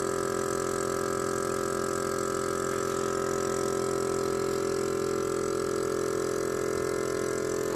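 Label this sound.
vacuum pump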